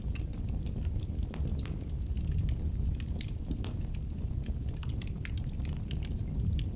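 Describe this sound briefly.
Wood fire crackling in a brick fireplace: irregular sharp pops and snaps over a low steady rumble.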